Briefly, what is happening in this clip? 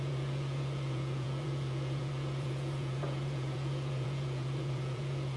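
A steady low machine hum fades in and holds throughout.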